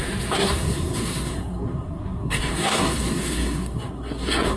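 Granulated sugar scooped with a measuring spoon out of a paper sugar bag and tipped into a stainless steel saucepan: three short noisy scoops, a couple of seconds apart.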